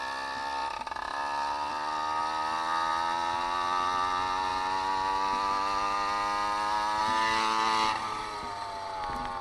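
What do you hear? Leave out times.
Motorized bicycle's small two-stroke engine running under way.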